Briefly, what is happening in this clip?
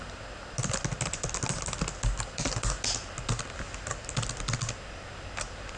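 Typing on a computer keyboard: bursts of rapid keystrokes separated by short pauses.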